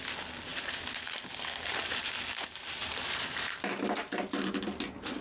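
Bubble wrap and thin plastic bags crinkling and crackling as they are pulled open by hand, with a few sharp clicks among them.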